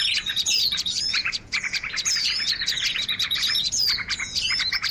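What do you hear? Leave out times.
Bird-lure recording of small songbirds calling over one another: a dense, continuous mix of high chirps, fast trills and quick falling whistles.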